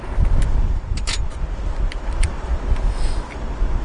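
Low wind rumble buffeting the microphone, with scattered light metallic clicks and rattles as self-tapping screws and a cordless drill are picked up and handled.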